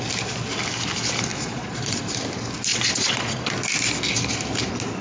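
A small nylon crossbody pouch being handled: its strap, plastic buckle and clip rustle and crinkle, with a few sharper bursts about three and four seconds in.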